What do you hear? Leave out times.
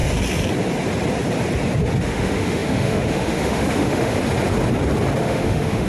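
Sea surf washing on a rocky shore, with wind buffeting the microphone in a few low bumps.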